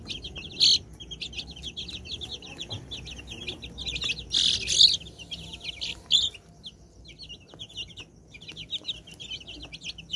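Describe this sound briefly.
A brood of chicks peeping continuously in quick, high cheeps, with a hen clucking low now and then among them.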